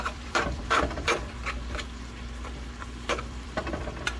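A utensil scraping and knocking against a cast iron skillet as it breaks up raw ground chicken among butternut squash cubes. The clicks and scrapes come irregularly: several in the first second and a half, then a few more spread out.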